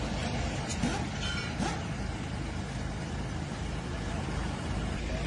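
Heavy truck's diesel engine idling steadily, a low rumble, with a few faint clicks and rattles about a half to one and a half seconds in.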